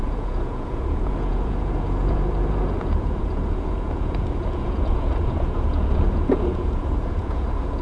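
Steady low road and engine rumble inside a car cruising on a highway, with a faint steady high tone running through it.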